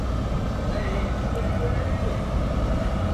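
Diesel engine of a loaded car-carrier truck running with a steady low rumble, ready to pull out.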